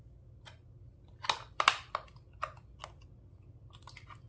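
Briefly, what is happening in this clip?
Clear slime and makeup being worked by hand: scattered small clicks and pops.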